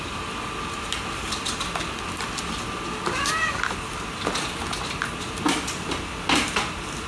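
A cat gives one short meow about halfway through, its pitch rising and then falling. Two sharp knocks near the end are the loudest sounds.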